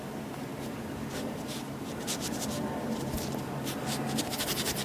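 Fingertips rubbing and dabbing primer onto the skin of the face and neck: faint, soft strokes that come thicker near the end.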